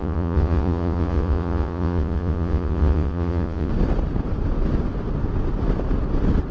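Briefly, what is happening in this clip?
Kawasaki Versys 650's parallel-twin engine running steadily at highway cruising speed, mixed with a constant rush of wind and road noise.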